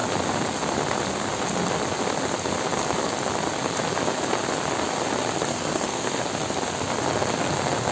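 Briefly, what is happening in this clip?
Heavy rain falling steadily on trees, leaves and wet ground: a dense, even hiss of rain with individual drops ticking close by.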